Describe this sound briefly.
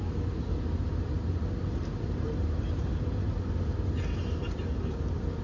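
Cabin noise of an Airbus A319-132 heard from a window seat.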